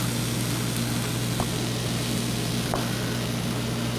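Pancake frying in a nonstick pan: a steady, soft sizzle, with one short click about three seconds in.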